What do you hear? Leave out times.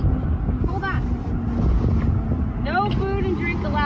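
Wind rumbling on the microphone, with people's voices talking over it.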